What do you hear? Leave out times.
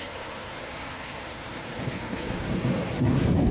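Steady rain.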